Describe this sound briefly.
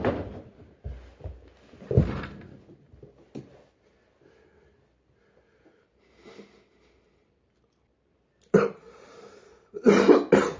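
A man coughing and clearing his throat in a couple of loud bursts, after a run of short knocks and clatter from dishes being handled.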